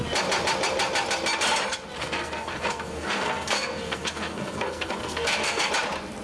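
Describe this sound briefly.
Feeleng FINE 20 Top hydraulic breaker hammering rock, its chisel striking in rapid blows.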